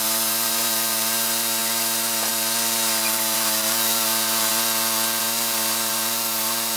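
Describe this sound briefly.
Gas-engine portable bandsaw mill running steadily while its blade cuts through a large log.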